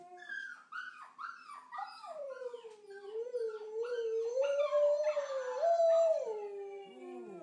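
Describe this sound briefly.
German Shepherd-type dog howling in reply to other dog sounds: two long howls with a wavering pitch, each starting high and sliding down.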